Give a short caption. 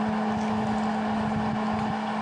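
Electric arc welder: a steady hum.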